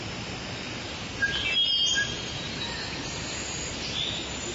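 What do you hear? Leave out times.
Outdoor ambience with birds chirping now and then.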